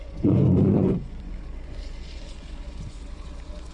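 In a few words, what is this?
wind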